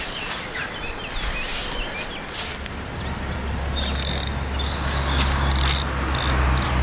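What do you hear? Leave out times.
Outdoor riverside ambience.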